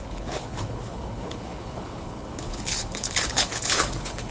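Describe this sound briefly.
Foil trading-card pack wrappers torn open and crinkled by hand, faintly, in two spells of short crisp rustles.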